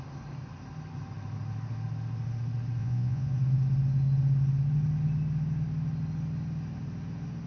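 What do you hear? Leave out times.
Road traffic heard from inside a moving car.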